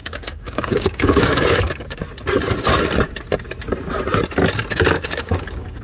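A cake box and its paper wrapping being handled and opened: irregular rustling and scraping with scattered sharp clicks.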